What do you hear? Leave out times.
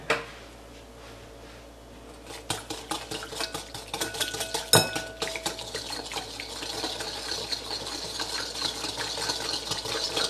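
Wire balloon whisk beating instant coffee, sugar and hot water by hand in a glass bowl, the wires clicking and rattling against the glass in rapid strokes as the dalgona coffee mixture is whipped.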